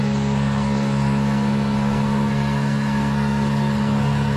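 A small boat's outboard motor running steadily at high speed, with water rushing and spraying along the hull. The engine drone stays at one pitch throughout: the throttle is held open.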